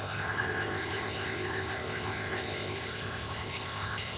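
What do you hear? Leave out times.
Indesit front-loading washing machine running with a steady low hum and a wash of noise.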